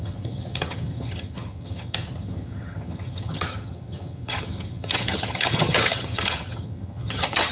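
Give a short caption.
Wooden spoon stirring thick mashed-potato purée in a stainless-steel pot, with scattered soft pops and scrapes as the thickening purée starts to bubble and spatter.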